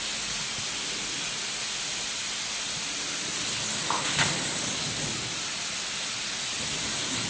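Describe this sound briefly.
Spray gun of a Foam Tornado spray foam system hissing steadily as it sprays open-cell foam insulation.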